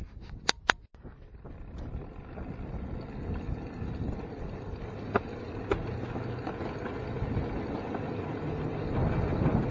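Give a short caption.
DIY electric railcart rolling along old rusty track: a steady rumble of the wheels on the rails that grows louder as it picks up speed, with a few sharp clicks and knocks along the way.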